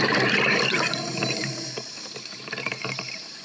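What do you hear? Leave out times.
Scuba diver breathing on an open-circuit regulator underwater.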